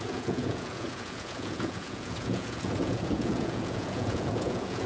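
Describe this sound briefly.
Steady rain.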